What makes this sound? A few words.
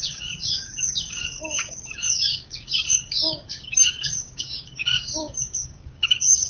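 birds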